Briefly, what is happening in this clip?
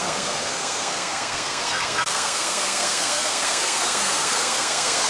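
Steady rushing of a large indoor waterfall, the Cloud Forest conservatory's cascade, with indistinct visitors' voices underneath.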